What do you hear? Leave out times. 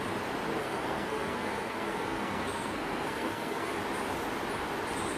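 Small DC motor of a speed-control trainer running at low speed: a steady, even whirr with no clear change in pitch as its speed is slowly raised.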